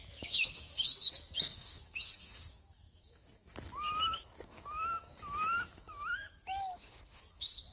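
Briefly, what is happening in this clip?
Young macaque calling.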